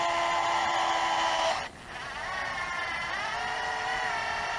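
DeWalt cordless electric screwdriver whirring as it drives screws into a plastic differential case, in two runs: the first stops about two seconds in, and the second starts soon after, its pitch shifting a little partway through.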